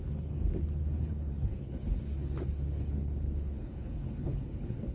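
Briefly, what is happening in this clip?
A car driving, heard from inside the cabin through a dashcam: a steady low rumble of engine and road noise.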